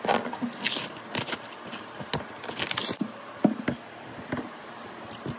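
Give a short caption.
A canvas board being handled and turned over: scattered light taps and knocks with a few brief scraping rustles.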